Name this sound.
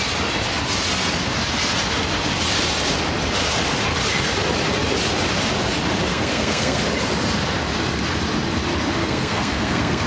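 freight train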